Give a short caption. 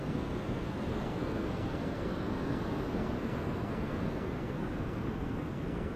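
Ocean surf breaking and washing up the sand in a steady rush that swells and eases slowly, with wind rumbling on the microphone.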